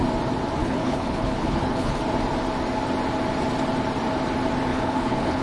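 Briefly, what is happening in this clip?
Steady road noise from a car cruising on the expressway, heard from inside the cabin: an even rumble of tyres and engine with a constant hum.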